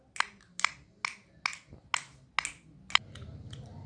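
Rose-ringed parakeet pecking halwa off a plate: a string of sharp beak clicks, about two a second. A low rustling rumble comes in near the end.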